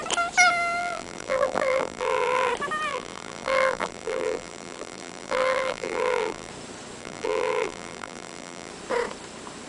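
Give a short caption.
Two domestic cats trading short meows and chirping trills back and forth, one call after another with brief pauses between. Many of the calls rise and fall in pitch.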